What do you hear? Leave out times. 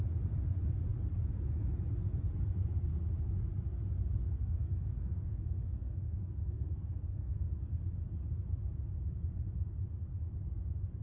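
Cabin sound of a 1998 BMW 740iL's V8 on the road: a steady low engine and road rumble.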